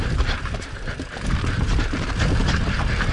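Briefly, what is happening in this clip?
A bike ridden fast down a rough dirt enduro trail: wind rumbling on the on-board microphone, with frequent knocks and rattles as the bike hits bumps, rocks and roots.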